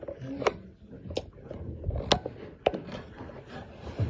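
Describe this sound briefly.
Irregular sharp clicks and taps, about a dozen, over a low rubbing rumble: a plastic weather radio being handled and turned over in the hands.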